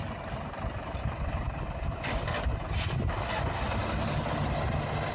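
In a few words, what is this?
dump truck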